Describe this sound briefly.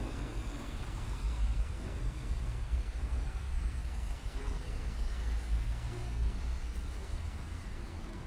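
Steady city street ambience, mostly road traffic running past, with a deep low rumble throughout.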